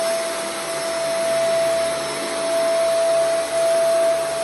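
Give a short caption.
Shark Vertex AZ2002 powered lift-away upright vacuum running on a thick carpet: a steady motor whine with one strong high tone over the rush of suction and brushroll. The level swells and dips a little as it is pushed back and forth.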